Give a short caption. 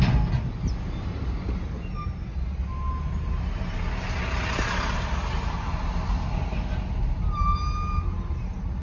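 Car road noise heard from inside the cabin while driving: a steady low rumble of engine and tyres, with a few louder swells of traffic noise as other vehicles pass.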